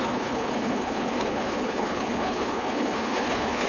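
Steady background hiss of room noise, with a faint tick about one and a half seconds in; the icing being piped from the plastic bag makes no distinct sound.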